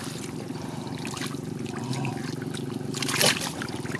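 Splashing and sloshing in shallow muddy water as bare hands grab at thrashing catfish, with a sharp splash at the start and another about three and a half seconds in. A steady low hum runs underneath.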